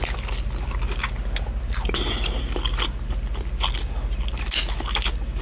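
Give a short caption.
Close-miked mouth sounds: wet smacks and sucking clicks as sticky fingers are licked clean, with quiet chewing between. A handful of sharp clicks stand out.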